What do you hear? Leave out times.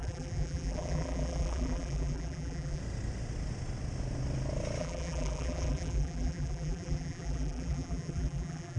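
Quad bike (ATV) engine running while riding along a dirt track.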